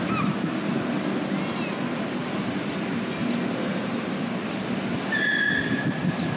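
Steady outdoor street ambience: a continuous roar of passing traffic with faint distant voices. About five seconds in, a short high whistle-like tone sounds once, dipping slightly in pitch.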